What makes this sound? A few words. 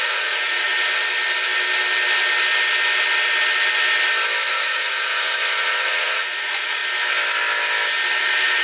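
wood lathe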